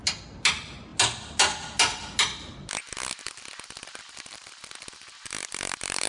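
Six sharp hammer blows on a wrench, about two and a half a second, breaking loose a badly rusted bumper bolt. From about two and a half seconds in comes rapid ratchet clicking as the freed fastener is turned off.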